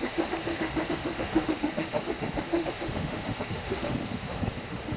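Steam locomotive chuffing steadily with a hiss of steam and wheels clattering on the rails, growing fainter near the end as it passes.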